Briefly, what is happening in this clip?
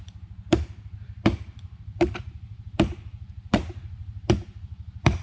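Hatchet chopping wood.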